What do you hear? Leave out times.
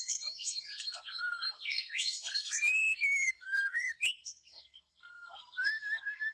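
White-rumped shama (murai batu) singing loudly: a long run of varied whistled phrases, with quick rising and falling notes and fast trills, broken by short pauses.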